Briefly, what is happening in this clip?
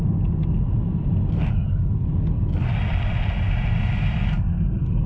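Vehicle engine idling, a steady low rumble heard inside the cabin.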